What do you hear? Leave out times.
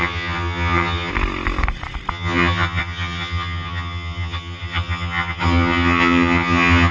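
Motocross dirt bike engine ridden hard round a dirt track, revving up and easing off again and again, its pitch climbing with each burst of throttle.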